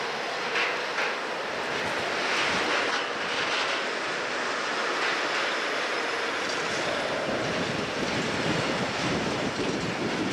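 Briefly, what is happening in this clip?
A long freight train of tank wagons rolling past, its wheels running over the rails in a steady, continuous noise.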